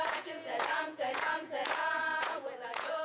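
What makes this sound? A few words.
choir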